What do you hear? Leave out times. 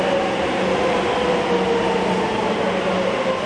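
Electric metro train pulling into an underground station: steady rumble with a constant low hum.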